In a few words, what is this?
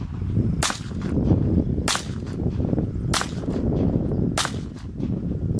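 pistol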